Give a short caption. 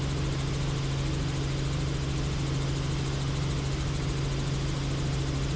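Helicopter in flight heard from on board: a loud, steady drone of rotor and engine with a constant low hum, unchanging throughout.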